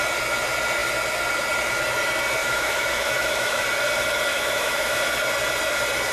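Handheld embossing heat gun running steadily, a constant rush of blown air with a fan whine over it, used to pop bubbles in freshly poured epoxy resin.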